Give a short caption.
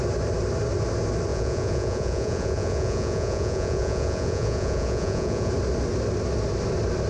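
Steady, unchanging cockpit drone of an A-10 Thunderbolt II: its twin GE TF34 turbofan engines and airflow noise, heard from inside the cockpit.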